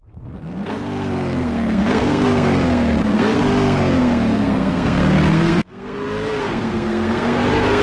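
Car engine revving hard through the gears, fading in, its pitch climbing and dropping back at each shift. It cuts off abruptly about five and a half seconds in, and a second run of engine sound follows at a steadier pitch.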